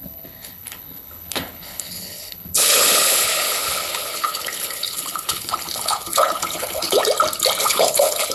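Water poured in a stream into an empty aluminium pressure cooker. It starts about two and a half seconds in with a loud splash on the metal bottom, then goes on as steady splashing and gurgling as the pot fills. One sharp knock comes shortly before the pour.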